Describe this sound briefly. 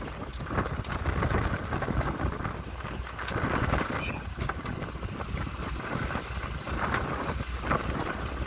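Wind buffeting the microphone over sea water washing against the hull of a small open boat.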